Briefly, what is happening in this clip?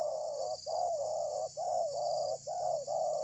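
Spotted doves cooing: short coos in irregular groups.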